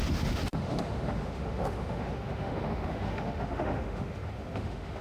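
Wind buffeting the microphone with uneven low rumbling, cut off abruptly about half a second in, leaving a quieter, steady outdoor background noise.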